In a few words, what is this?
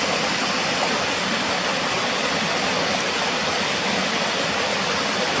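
stream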